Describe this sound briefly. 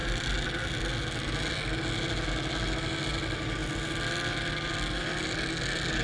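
Snowmobile engine running steadily under the rider, heard from the sled's own hood with noise from the ride.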